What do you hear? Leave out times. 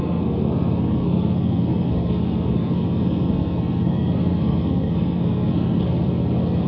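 Fishing boat's engine running steadily at cruising speed, a constant drone, with water rushing and spraying along the hull as the boat cuts through the sea.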